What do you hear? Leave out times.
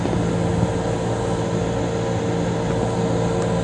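Steady hum of the M7 railcar restroom's ventilation and onboard equipment, with a steady mid-pitched tone over a low drone.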